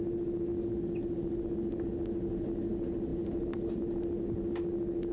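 Inside the cabin of a Boeing 767-300 moving on the ground: the jet engines' steady hum, a single unchanging tone over a low rumble, with a few faint ticks.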